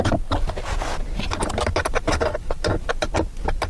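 Irregular light clicks and taps of small parts being handled and fitted inside a plastic toolbox casing, as a circuit board and a screw terminal are set in place.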